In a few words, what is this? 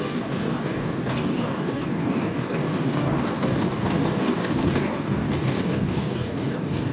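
delivery cart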